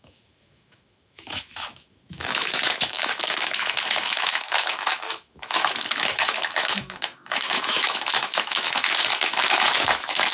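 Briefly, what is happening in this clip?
Plastic wrapping of a blind-box figure crinkling and crackling in the hands as the figure is unwrapped, in a long run with short pauses.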